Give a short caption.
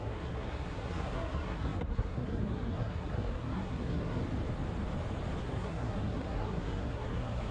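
Steady wind rushing over the microphone of a camera descending a mountain road at speed, mixed with low road rumble from wheels on asphalt.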